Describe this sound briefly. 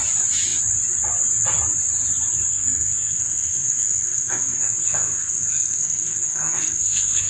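Steady high-pitched insect drone that does not let up, over a low hum, with a few faint scattered clicks.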